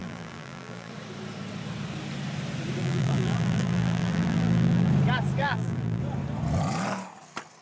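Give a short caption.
Gumpert Apollo Sport's twin-turbo V8 running at low revs as it creeps past in slow traffic.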